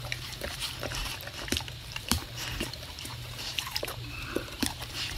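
A dog nuzzling right up against the phone: faint, scattered small clicks and mouth noises.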